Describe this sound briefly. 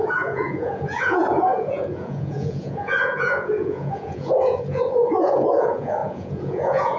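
Several dogs barking and yipping in a shelter kennel block, a dense, unbroken jumble of calls over a steady low hum.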